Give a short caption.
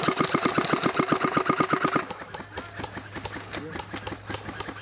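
Airsoft electric rifles firing: a few single shots.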